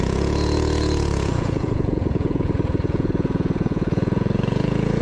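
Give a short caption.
Harbor Freight Predator single-cylinder engine on a torque-converter mini bike running hard under way, its pitch rising and falling several times as the throttle is opened and eased off.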